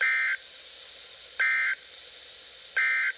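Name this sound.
weather radio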